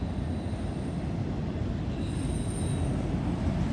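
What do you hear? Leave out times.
Freight train's autorack cars rolling past, a steady rumble of steel wheels on rail.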